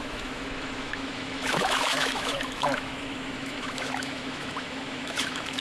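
Water splashing at the pond's edge as a small blue catfish is handled and lifted out, a few splashes with the largest about one and a half seconds in, over a steady low hum.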